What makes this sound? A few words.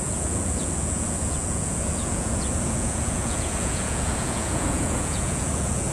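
insects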